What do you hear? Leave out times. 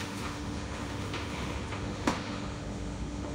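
A few faint taps and clicks of lotto game pieces (cardboard markers and wooden barrels) handled on a table.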